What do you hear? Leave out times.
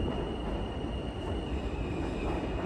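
New York City subway train (Z train) pulling into an underground station.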